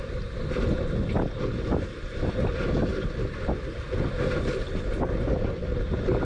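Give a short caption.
Strong wind buffeting the microphone on a small boat in choppy water, a steady deep rumble broken by irregular knocks and slaps.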